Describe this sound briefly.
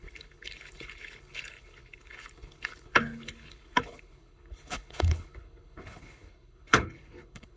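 Wooden spoon stirring fusilli pasta and cubed cheese in a metal pot, with scattered sharp knocks and clicks as the spoon hits the pot, over a low steady hum.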